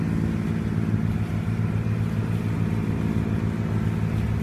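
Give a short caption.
Passenger ferry's engine running steadily: a constant low drone.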